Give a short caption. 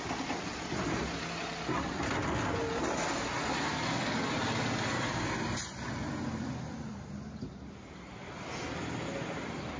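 Diesel automated side-loader garbage truck at work: the engine revs as the side arm lifts and dumps carts.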